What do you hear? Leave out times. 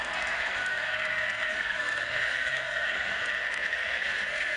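Radio-controlled scale semi-truck tractor units driving on asphalt: a steady high-pitched whine over a lower hum, with a few slight shifts in pitch.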